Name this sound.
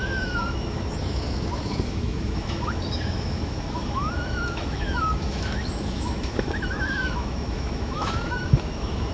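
monkey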